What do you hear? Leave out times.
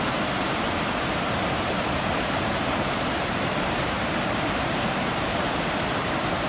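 Steady rush of a mountain stream pouring over rocks.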